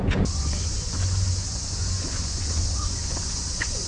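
A brief knock, then about half a second in the sound cuts to a steady, high-pitched chorus of insects chirring in the trees, over a low rumble.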